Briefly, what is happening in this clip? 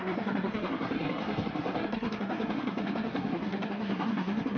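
South African Railways Class 15F steam locomotive working hard as it passes with a passenger train, its exhaust beats coming in a fast, even run.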